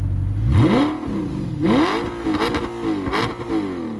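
Audi R8 engine idling, then revved in about four quick blips, each rising and falling in pitch, before dropping back toward idle near the end.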